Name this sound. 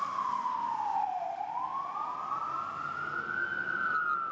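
siren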